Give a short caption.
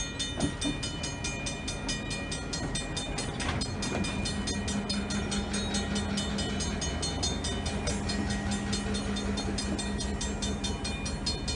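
A freight train rolls slowly past at close range, its wheels clicking and clanking now and then over the rail joints, with a crossing bell ringing steadily.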